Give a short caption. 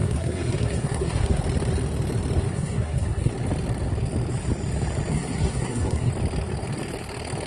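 Class 37 diesel-electric locomotive's English Electric V12 turbocharged engine working hard while hauling a train, heard close up from the coach behind.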